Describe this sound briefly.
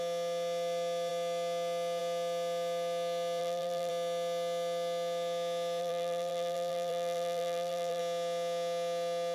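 Federal Signal SD-10 outdoor warning siren sounding one steady, unwavering tone at constant pitch and loudness: the steady Alert signal of a siren test.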